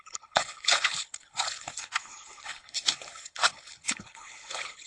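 A bull's hooves splashing and squelching through a shallow muddy puddle: faint, irregular sloshing steps about every half second.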